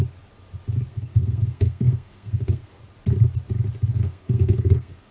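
Computer keyboard being typed on in about five quick bursts of keystrokes, with short pauses between them.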